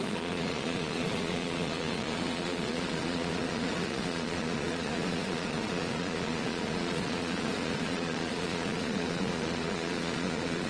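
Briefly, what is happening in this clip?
Steady drone of a 1979 Gulfstream American GA-7 Cougar's twin four-cylinder Lycoming piston engines and propellers in flight, heard from inside the cabin.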